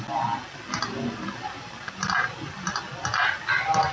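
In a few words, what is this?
mouse click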